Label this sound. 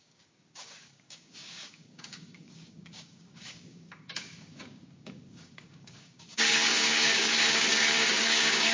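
power ratchet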